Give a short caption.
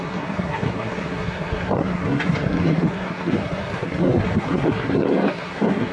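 A JCB 3DX backhoe loader's diesel engine runs under load while the backhoe digs, swelling louder a few times, with scattered knocks and clanks of the bucket and earth.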